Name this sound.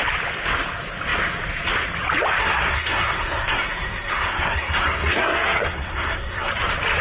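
sea waves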